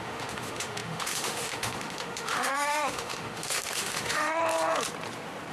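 Utility knife cutting open a plastic blister pack: crackling of the plastic in several spells, with two squeals falling in pitch near the middle.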